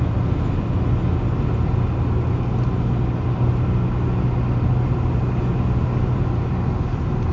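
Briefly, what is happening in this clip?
Steady engine and tyre noise of a car driving along a paved road, heard from inside the cabin.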